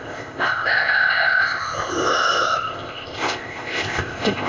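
A rooster crowing once, a single drawn-out call about two and a half seconds long that starts about half a second in and falls slightly in pitch at the end.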